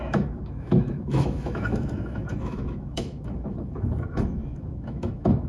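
Scattered clicks and knocks of hands working a crimped spade connector onto a switch terminal inside a space heater's housing, with the sharpest knock about five seconds in.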